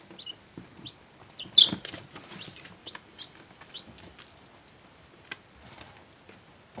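Brood of two-day-old chicks peeping softly, with scattered short high peeps. The loudest is a sharper peep about one and a half seconds in.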